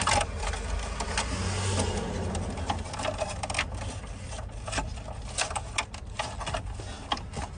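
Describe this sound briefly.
Handling noise from work on a car's dashboard: scattered clicks, knocks and rustling of hands on plastic parts and a loose microphone.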